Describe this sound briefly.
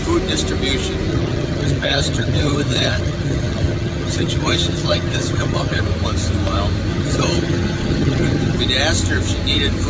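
Steady engine and road drone inside a minibus cabin.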